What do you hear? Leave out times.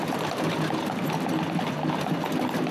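Hooves of a horse team clip-clopping at a walk on a wet paved road, as the horses draw a caisson.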